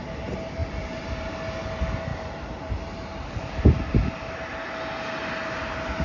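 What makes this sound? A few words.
jet engine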